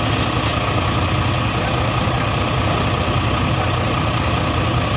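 Heavy three-axle dump truck's diesel engine running steadily at low revs while the truck creeps along, a deep even rumble.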